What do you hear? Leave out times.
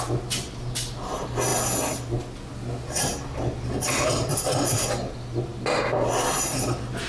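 Small hand plane shaving split-cane bamboo fly-rod butt strips in a steel planing form.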